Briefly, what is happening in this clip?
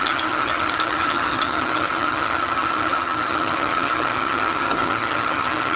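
Metal lathe running with a twist drill cutting into the centre of a spinning metal locomotive driving wheel: a steady machine hum with held whining tones.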